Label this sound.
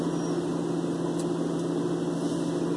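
background hum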